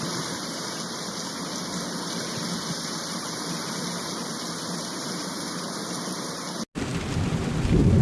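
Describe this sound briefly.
Steady hiss of heavy rain falling on floodwater.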